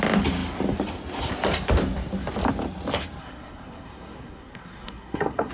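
Hollow thumps, knocks and scuffs of a person crawling through plastic play-structure tubes. There is a cluster of knocks at the start, one heavy thump about one and a half seconds in, a few lighter knocks after it, and a pair near the end.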